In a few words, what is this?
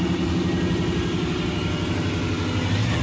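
car engine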